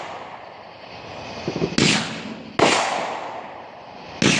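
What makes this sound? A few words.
fireworks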